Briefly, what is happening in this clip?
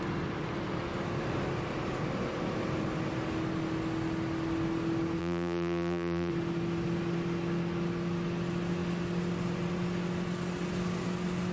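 Mazda MX-6's 2.0-litre FS inline-four engine heard from inside the cabin under hard acceleration.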